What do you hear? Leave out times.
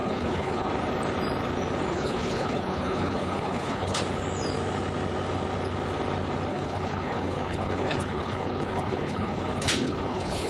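Orion 05.501 diesel transit bus running, with steady engine and road noise.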